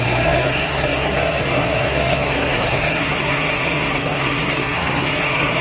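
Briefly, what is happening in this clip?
Walking excavator's diesel engine running steadily. Whining tones come and go over it as the hydraulics work the legs.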